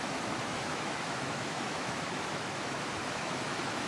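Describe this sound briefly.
Running water: a small hill stream trickling and splashing over rocks.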